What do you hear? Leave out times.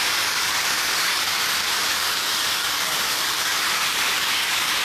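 Waterfall cascading over rock into a pool.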